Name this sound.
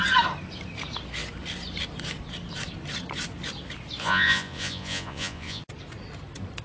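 julienne peeler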